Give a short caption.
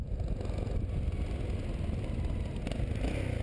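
Honda CRF250M's single-cylinder four-stroke engine heard onboard at speed.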